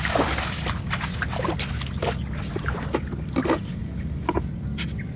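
Feet splashing through shallow paddy water: quick sloshing steps at first, thinning to a few scattered splashes and drips, over a steady low rumble.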